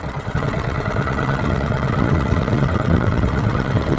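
Boat engine running steadily with a low rumble while the boat is under way.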